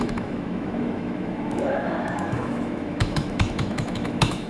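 Computer keyboard being typed on, its keys clicking in short irregular runs, over a steady low hum.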